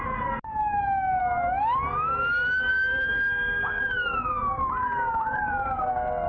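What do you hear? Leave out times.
Several emergency-vehicle sirens wailing together in slow rising and falling sweeps, with short quick whoops among them.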